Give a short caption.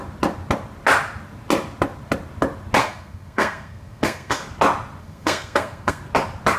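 Hand claps performing a written rhythm line.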